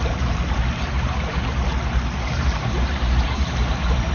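Steady rushing background noise with a low rumble underneath, even throughout with no distinct events.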